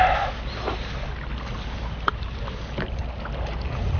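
Wind and water noise around a kayak on open sea, with a short gull cry at the start and a couple of sharp clicks later.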